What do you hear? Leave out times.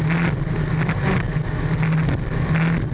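Jersey speed skiff's engine running steadily at high speed, with water and wind rushing past the hull.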